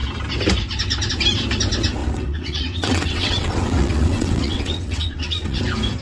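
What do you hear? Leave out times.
Small caged finches fluttering their wings as they fly between perches, with faint short chirps, over a steady low rumble.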